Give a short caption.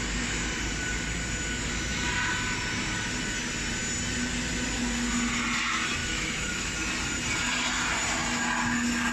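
4-axis rotary CNC router running, its spindle giving a steady high whine while the bit mills a foam block.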